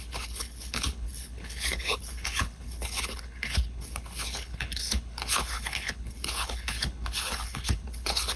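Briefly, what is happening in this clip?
Pokémon booster packs and trading cards being handled quietly: foil wrappers crinkling and tearing and cards sliding against each other, a string of small irregular scrapes and ticks.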